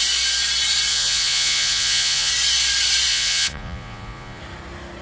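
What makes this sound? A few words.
vehicle engine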